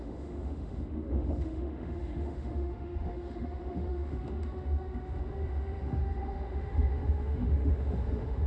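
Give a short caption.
Electric commuter train running, its traction motors giving a whine that rises slowly and steadily in pitch as it gathers speed, over a steady low rumble of wheels on the rails.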